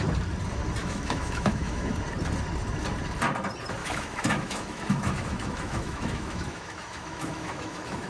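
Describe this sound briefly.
Wire crab pots clanking and rattling as they are hauled aboard, shaken out and handled on a crab work boat, with scattered sharp knocks, over the boat's engine running.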